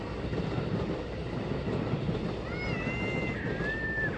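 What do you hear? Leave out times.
Electric rapid train on the JR Tokaido Main Line running past below, its wheels clattering over the rails in a steady, rapid clickety-clack.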